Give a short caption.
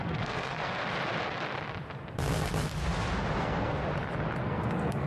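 Aerial firework shells bursting in a display.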